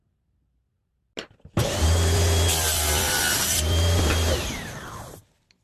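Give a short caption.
A few light knocks of plywood pieces being handled.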